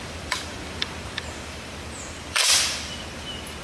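Heckler & Koch MP5 submachine gun being handled: a sharp metallic click, two lighter clicks, then one loud metallic clack about two and a half seconds in that rings briefly.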